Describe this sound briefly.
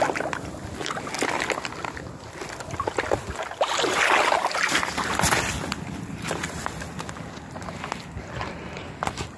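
Shallow river water sloshing irregularly around a steelhead held on a rope stringer at the water's edge, with scattered sharp clicks and knocks and a couple of louder swells.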